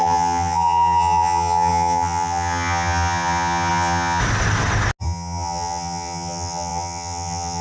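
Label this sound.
siren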